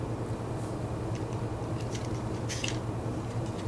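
A steady low hum, with a few faint light clicks and rustles about halfway through, as of wires and the socket being handled by hand.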